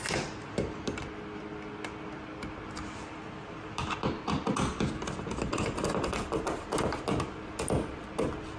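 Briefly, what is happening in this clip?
Irregular clicks, taps and knocks of hard parts being handled.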